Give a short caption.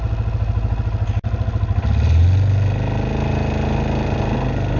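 ATV engine running steadily under way.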